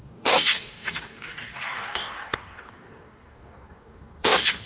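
Two suppressed shots from a Springfield M1A Loaded semi-automatic rifle in .308 Winchester with an AAC SDN-6 suppressor, about four seconds apart, each a sharp crack followed by echo. A faint ring from the steel target downrange comes about two seconds in, after the first shot.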